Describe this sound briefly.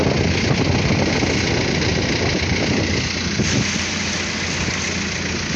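A wooden fishing boat's engine runs steadily under way, with water splashing and rushing along the hull.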